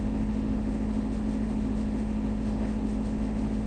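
Steady hum with a droning tone, the constant background of the recording, with faint scratches of a pencil on paper over it.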